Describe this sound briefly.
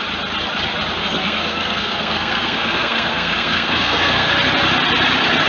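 Ford 4560 tractor's diesel engine running steadily while it tows a loaded trolley through harvested maize stalks. It grows louder as the tractor comes up close.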